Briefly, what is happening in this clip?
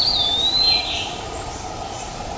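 High animal calls.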